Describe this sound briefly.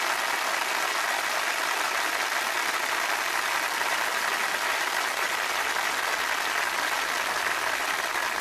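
Audience applauding in a theatre.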